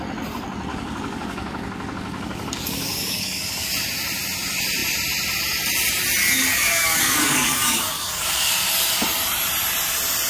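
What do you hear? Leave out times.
Handheld electric angle grinder working on the steel tube frame of a metal roof.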